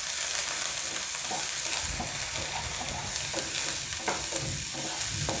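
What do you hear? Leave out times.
Chopped onion and curry leaves sizzling in hot coconut oil in a non-stick frying pan, stirred with a wooden spatula that scrapes and taps against the pan.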